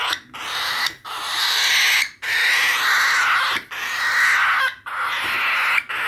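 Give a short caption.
A hungry cockatiel chick's food-begging calls, given one after another with only brief breaks between them.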